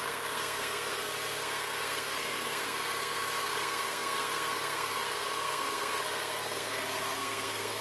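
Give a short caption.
A machine running with a steady hum.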